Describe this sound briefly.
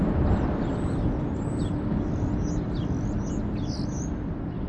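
Outdoor city ambience.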